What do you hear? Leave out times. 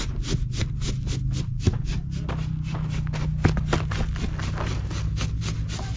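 Steel shovel scraping and digging into a pile of fine gravel, with the stones crunching and rattling in quick gritty runs. A steady low hum lies underneath.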